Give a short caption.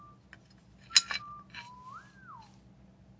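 A person whistling a slow tune.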